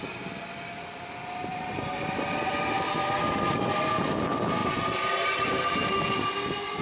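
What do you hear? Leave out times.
SNCF Z 23500 and Z 24500 double-deck electric multiple units passing close, their traction motors whining in several thin tones that rise slowly as the train gathers speed, over wheel rumble and clicks on the rails.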